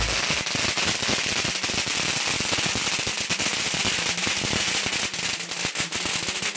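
Fireworks crackling: a dense, fast run of sharp pops and crackles from ground fountain fireworks, thinning out near the end.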